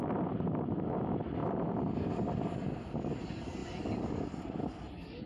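Boeing 737 jet airliner's engines running with a loud, steady rush as it rolls down the runway, with gusty wind buffeting the microphone. The sound eases off somewhat near the end.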